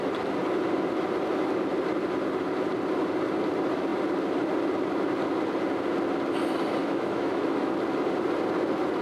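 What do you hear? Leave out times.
Steady road and tyre noise of a car driving at highway speed, heard from inside the cabin as an even, unbroken drone.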